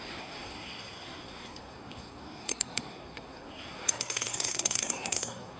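Spinning reel on a feeder rod clicking while a hooked fish is being played. A few separate clicks come first, then about a second and a half of fast clicking with a thin high whine.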